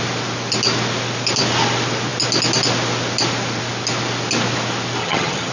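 Computer mouse buttons clicking, a dozen or so faint, sharp clicks, some in quick pairs and a run of several in a row about two and a half seconds in, over a faint steady low hum.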